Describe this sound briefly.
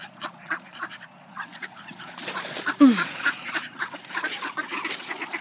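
Mallard ducks quacking over and over, many short calls overlapping.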